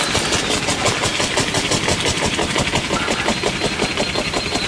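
Wild turkey shot by an arrow flopping on the ground, its wings beating in a rapid, even rhythm of about eight strokes a second.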